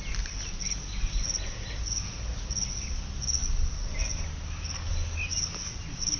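An insect chirping steadily: short, high-pitched pulses about twice a second, over a faint low rumble.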